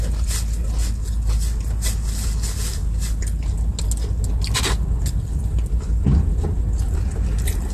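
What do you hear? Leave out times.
Steady low rumble inside a minivan's cabin.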